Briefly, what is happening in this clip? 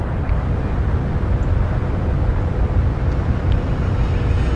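Wind rushing over the onboard camera of an E-flite Mustang 1.2 m electric RC plane in flight, with the faint steady whine of its electric motor and propeller.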